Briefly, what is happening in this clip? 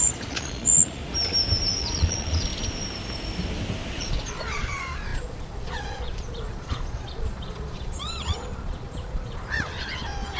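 Wild birds calling.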